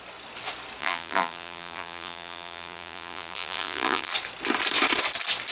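Plastic snack wrapper crinkling and rustling as it is handled and opened, after a few light clicks; loudest near the end.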